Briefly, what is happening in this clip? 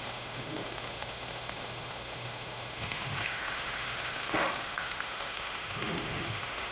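Sliced smoked picnic ham frying in a hot, spray-greased nonstick pan, sizzling steadily.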